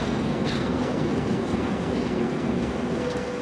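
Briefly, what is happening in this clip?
Interior running noise of the MIA Mover, a rubber-tyred automated people-mover train, travelling along its elevated guideway: a steady rumble with a constant drive hum.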